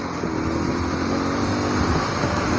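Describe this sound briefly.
Motorcycle engine running while riding in traffic, passing close beside a bus.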